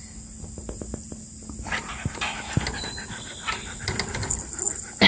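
Siberian husky panting close by, with a short, loud vocal sound near the end.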